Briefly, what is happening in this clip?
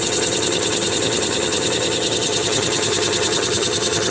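A steady mechanical hum made of several even tones with a fast fine flutter.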